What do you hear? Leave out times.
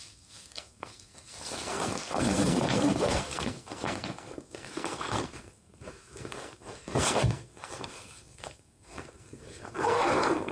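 A clear plastic mesh zip pouch being handled and unzipped: crinkling plastic and a zipper.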